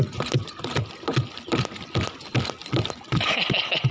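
Footsteps knocking on a floating plastic pontoon dock: hollow thuds about three a second as a small child walks and stamps across the plastic cubes.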